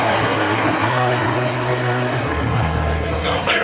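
Ballpark background of a TV baseball broadcast between plays: a steady crowd hiss over a low, even hum, with a brief voice a little before the end.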